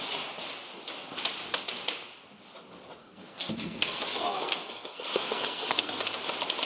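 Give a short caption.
Airsoft guns firing inside plywood-walled rooms.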